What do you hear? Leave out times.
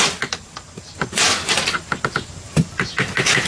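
Wooden poles and bamboo knocking and clattering as they are handled and fitted into a frame, with stretches of rapid clicking.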